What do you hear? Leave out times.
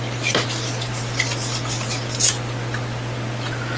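Plastic card holders being handled on a desk: a few light clicks.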